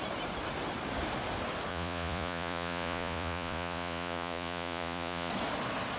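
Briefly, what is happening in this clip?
Steady rushing of floodwater, with wind buffeting the microphone in low rumbles.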